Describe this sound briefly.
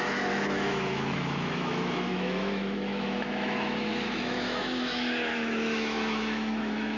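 Saloon race car engines running hard on a dirt oval, their pitch rising and falling as the cars accelerate out of the turns and lift into them.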